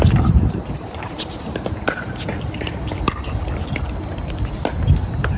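Pickleball rally: sharp, hollow pops of paddles hitting the plastic ball, several single hits about a second or more apart, with a low rumble near the start.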